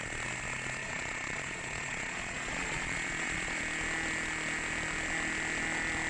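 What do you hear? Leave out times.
Maruyama 23cc two-stroke brush cutter engine being started: a short burst of firing.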